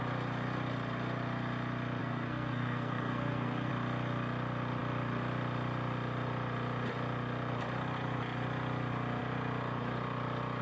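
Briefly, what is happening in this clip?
Small gasoline engine of a hydraulic log splitter running steadily at a constant speed.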